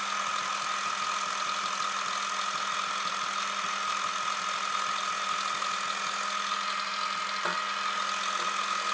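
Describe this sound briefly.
Milling machine running, its spindle motor giving a steady hum and whine while a face mill skims the top face of a plate clamped to an angle plate.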